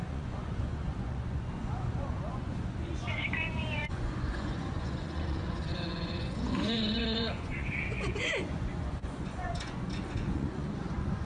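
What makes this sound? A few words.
voice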